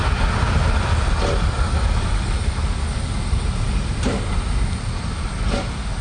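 Steam locomotive 475.179 (ČSD class 475.1) rolling slowly past and away, a heavy low rumble with a few sharp clanks from the wheels, fading slightly as it goes.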